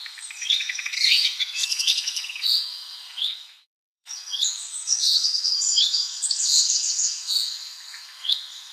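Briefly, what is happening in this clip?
Birdsong: many small birds chirping and trilling high-pitched.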